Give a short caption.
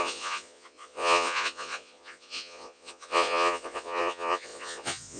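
A microfiber cloth rubbed in quick back-and-forth strokes over the gloss-finished back of a semi-hollow IYV IJZ-300 electric guitar, polishing it, with short pauses between bouts of rubbing.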